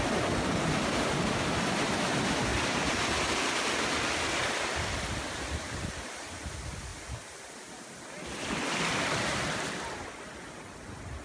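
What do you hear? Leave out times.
Ocean surf breaking and washing in right at the microphone, a loud rush of foaming water.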